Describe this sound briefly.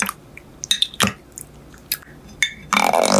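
Metal teaspoon breaking up set coffee jelly in a glass container.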